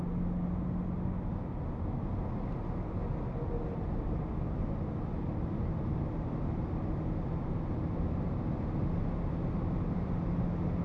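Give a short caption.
Inside the cabin of a 2016 VW Passat B8 with the 2.0 TDI four-cylinder diesel, cruising on a motorway at about 125–138 km/h: a steady mix of engine drone, tyre roar and wind noise.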